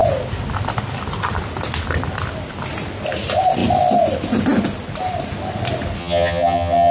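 A dove cooing, a short low coo phrase repeated several times, mixed with the crisp rustle and crease clicks of a sheet of origami paper being folded by hand, busiest in the middle.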